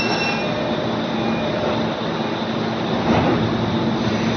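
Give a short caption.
JR Freight container train running through a station.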